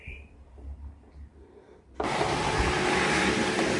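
Cricut Explore 3 cutting machine's motor-driven rollers running steadily, feeding the cutting mat forward out of the front of the machine to unload it. The motor starts suddenly about halfway through.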